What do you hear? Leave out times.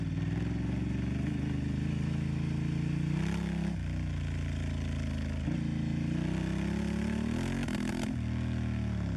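Honda Transalp XL750's parallel-twin engine running under way.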